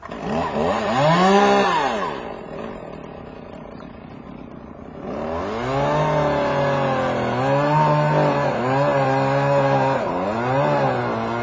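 Chainsaw revved up and back down once, then from about halfway through running at high speed with its pitch dipping briefly a few times.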